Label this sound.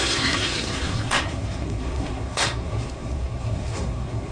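deep frying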